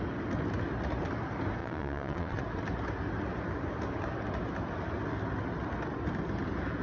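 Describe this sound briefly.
Lionel model train rolling past close by on its track: a steady rumble of wheels and motor with light, rapid clicking throughout.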